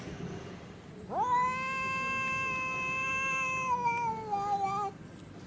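Two cats in a face-off yowling at each other, the drawn-out warning calls of a cat fight standoff. One long yowl rises about a second in, holds for nearly four seconds and sags at the end; a second rising yowl begins near the end.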